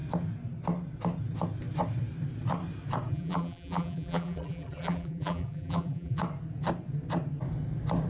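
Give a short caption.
Kitchen knife slicing a red onion on a wooden cutting board.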